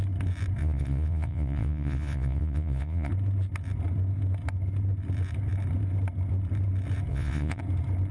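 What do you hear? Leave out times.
Loud, steady low rumble of road vibration and wind picked up by a bicycle's seat-post-mounted action camera in its waterproof housing while riding on pavement, with frequent small knocks from bumps in the path.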